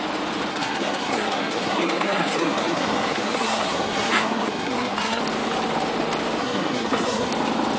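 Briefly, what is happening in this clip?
Inside a Scania CN94UA OmniCity articulated city bus under way: steady engine and road noise with occasional clicks and rattles.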